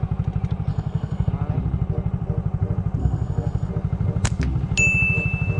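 Motorcycle engine running steadily with a rapid low putter. A sharp click comes about four and a half seconds in, then a steady high tone for about a second near the end.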